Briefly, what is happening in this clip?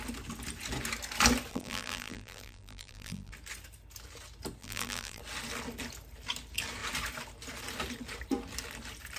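Hands swishing and rubbing bok choy leaves in a stainless steel bowl of water, with irregular splashes and sloshing.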